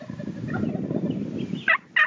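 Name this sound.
wild turkey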